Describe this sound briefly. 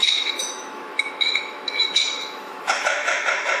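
A metal fork clinking and scraping against the rim and inside of a glass jar as thick Alfredo sauce is worked out of it, the clinks ringing briefly.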